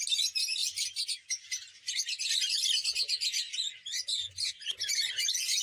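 A flock of caged lovebirds chirping and chattering, many high calls overlapping without a pause.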